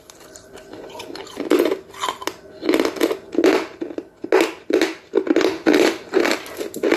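A person chewing a piece of eggshell, crunching about twice a second from about one and a half seconds in.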